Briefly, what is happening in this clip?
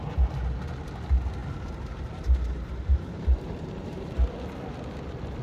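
Automatic car wash spraying water and foam over a car, heard from inside the cabin as a steady rain-like hiss and patter on the roof and windshield.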